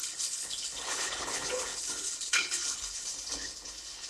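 Trout fillets searing skin-side down in hot oil in a skillet, a steady sizzle, while a spoon stirs a saucepan of cauliflower in cream and knocks against the pan with a sharp click about two and a half seconds in.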